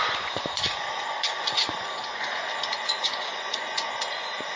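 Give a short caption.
Metal climbing gear clinking and rattling, with scattered sharp clicks over rustling, as carabiners and hardware on a harness and rope knock about.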